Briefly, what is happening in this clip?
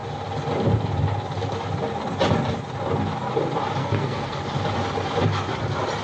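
Caterpillar 936F wheel loader's diesel engine working under load as it pushes a broken-down tanker truck along a dirt road.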